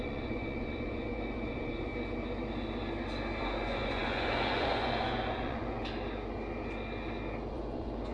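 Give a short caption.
Cabin sound of a NefAZ 5299 city bus under way: its Cummins ISBe diesel engine running steadily under road and tyre noise.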